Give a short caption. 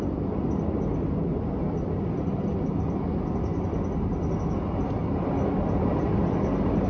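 Steady running noise of a KTM Class 83 Hyundai Precision electric multiple unit heard from inside the carriage: a continuous rumble of wheels on rail.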